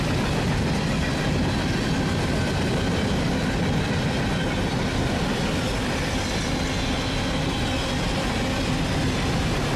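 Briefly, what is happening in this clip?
Freight cars of a coal train rolling past at speed: a steady, loud rumble and clatter of steel wheels on rail, with faint high-pitched wheel squeal at times.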